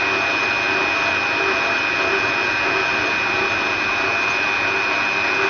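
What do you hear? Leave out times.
A high-speed rotary grinder with a small grinding stone runs with a steady high whine and a hiss of grinding against a WSK 125 gearbox main shaft spinning in a lathe under power feed. The stone is just beginning to take metal off the worn journal, throwing sparks.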